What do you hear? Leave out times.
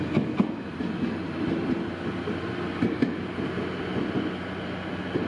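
Tobu Revaty limited express electric train pulling slowly into the platform.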